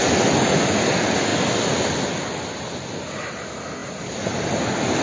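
Sea waves breaking and washing on the shore. The wash eases off about halfway through and builds again near the end.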